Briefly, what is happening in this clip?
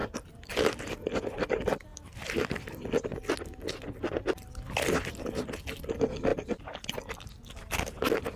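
Close-miked crunching and chewing of crispy fried chicken and a fried-chicken burger: a steady crackle of breaded crust being bitten and chewed.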